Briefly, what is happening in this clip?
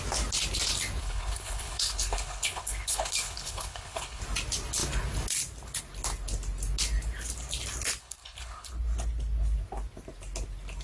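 Pomeranian gnawing and crunching a duck cartilage chew treat: irregular crunches and clicks of teeth on the chew, picked up close by an earphone microphone lying on the floor beside the dog.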